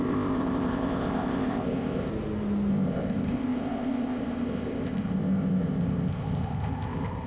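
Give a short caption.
Honda B18C 1.8-litre DOHC VTEC four-cylinder engine in a Civic, heard from inside the cabin while lapping a track.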